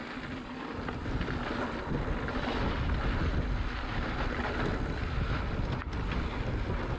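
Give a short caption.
Wind rushing over the camera microphone on a mountain bike riding fast down a dry dirt trail, with the rumble of the knobby tyres rolling over the dirt. The rush swells and eases with the riding.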